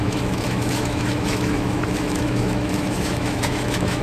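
Steady low machine hum with a held droning tone, with faint wet squelches and plastic crinkles from a gloved hand mixing marinated beef in a metal pot.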